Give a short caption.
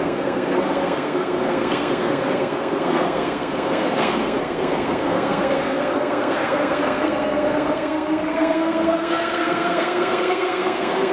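Moscow Metro 81-717.5M subway train running past the platform with a steady rumble of wheels on rail and faint clicks.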